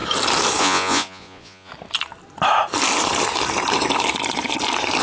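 A man slurping soup from a porcelain bowl: one slurp of about a second, a short one about two and a half seconds in, then a long slurp from about three seconds in.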